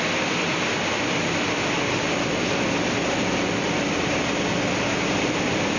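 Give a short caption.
Comber waste collection system in a spinning mill: a loud, steady rush of suction air through the ducting.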